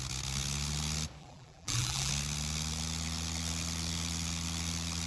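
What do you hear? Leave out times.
Nine-cylinder Gnome Monosoupape rotary engine of a Fokker E.III reproduction being started by hand-swinging the propeller: a few ragged firings.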